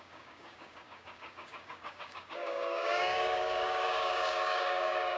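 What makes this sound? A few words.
steam locomotive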